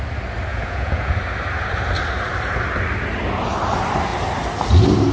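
A 2005 Mustang GT's 4.6-litre V8 exhaust, breathing through long-tube headers and a catted H-pipe, runs low and steady as the car drives slowly past on a wet road. Tyre hiss swells and fades, and the exhaust gets louder about four and a half seconds in.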